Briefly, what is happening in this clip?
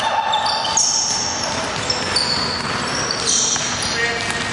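Sounds of a basketball game in a gym: the ball bouncing on the hardwood court, short high squeaks of sneakers and players' voices calling out, echoing in the hall.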